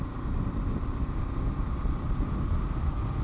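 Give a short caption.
Kawasaki KLR650 single-cylinder engine running under way, largely covered by heavy wind noise on the microphone.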